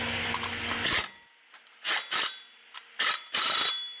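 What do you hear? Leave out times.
Impact wrench tightening flywheel bolts on a Toyota 5E-FE crankshaft, fired in short bursts, mostly in pairs with brief pauses between them.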